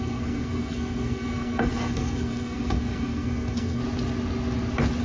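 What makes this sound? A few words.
kitchen handling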